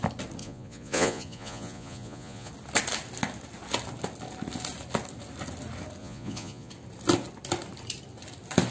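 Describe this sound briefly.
Plastic bubble wrap crinkling and rustling as hands pull it off a cardboard box, with irregular sharp crackles scattered throughout.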